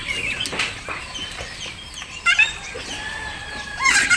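Young goat bleating in short, high-pitched calls, twice, the louder one near the end.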